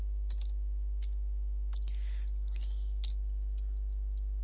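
Computer keyboard keys clicking in scattered single keystrokes as numbers are typed, over a steady low electrical hum.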